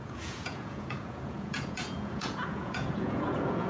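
A metal griddle spatula clinking against a ceramic plate as pasta is arranged: four sharp clicks about one and a half to two and a half seconds in, then a softer scraping.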